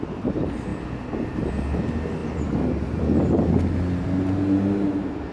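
Wind rumbling on the microphone, with a low steady vehicle hum that comes in about one and a half seconds in and holds to the end.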